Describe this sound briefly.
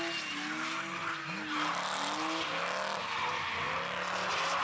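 Drift cars sliding around a track: engines revving hard in repeated rising and falling sweeps over continuous tyre squeal and skidding.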